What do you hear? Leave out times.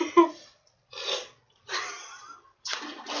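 A person coughing and spluttering in a series of harsh, breathy bursts, hacking out a mouthful of dry cinnamon powder after failing the cinnamon challenge.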